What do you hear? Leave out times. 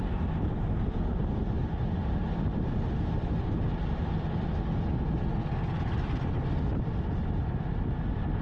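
Steady road noise from a vehicle travelling along a highway: a dense low rumble of wind on the microphone and tyres on asphalt, with a faint engine hum whose pitch drifts up and down.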